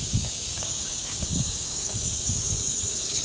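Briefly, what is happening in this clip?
A steady, high-pitched chorus of insects trilling, with a few soft low thumps.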